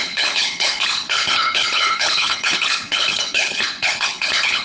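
Kitchen knife blade drawn rapidly back and forth along a steel honing rod: a quick, even run of metallic scraping strokes, each with a ringing tone, as the edge is honed.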